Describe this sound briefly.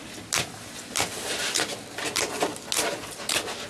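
Rigid plastic card top loaders clacking against each other as cards are flipped one at a time from a held stack.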